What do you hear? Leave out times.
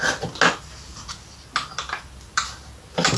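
Hands handling a Homelite petrol hedge trimmer on a workbench.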